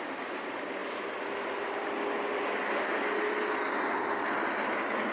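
Motor vehicle engine and road noise in street traffic, steady and growing a little louder in the second half.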